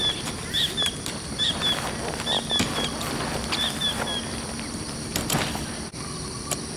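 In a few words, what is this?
animal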